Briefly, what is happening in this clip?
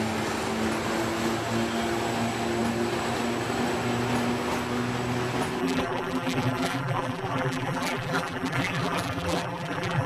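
A pair of class 753 diesel locomotives working hard to start a heavy limestone freight train, with the engine note climbing in steps as they accelerate past.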